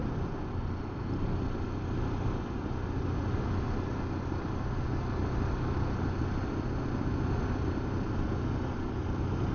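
BMW F700GS motorcycle under way: its parallel-twin engine running steadily beneath a broad rush of wind and road noise on the helmet microphone.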